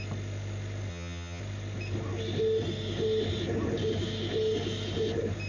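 Chinese CO2 laser cutter running a job: the head's motors whir and buzz in short repeated runs as it traces two small squares, with a hiss during each pass, over a steady low hum, and a few short high beeps near the end. The laser is firing at only 10% power, just scratching the surface, because minimum and maximum power were entered the wrong way round.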